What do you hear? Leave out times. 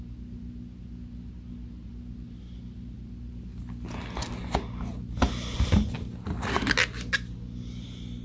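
Plastic binder page of sleeved trading cards being turned.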